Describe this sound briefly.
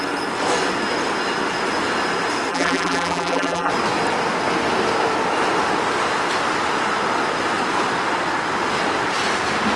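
Freight train's covered hopper cars rolling past on curved track, with a steady rumble and clatter of steel wheels on rail.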